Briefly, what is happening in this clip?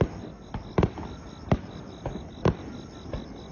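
Aerial firework shells bursting.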